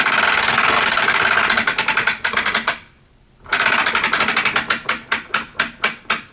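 Hand-cranked boat winch on an archery draw board, its ratchet pawl clicking rapidly as it draws a compound bow. It stops for a moment about three seconds in, then clicks again in slower, separate clicks as the bow nears full draw.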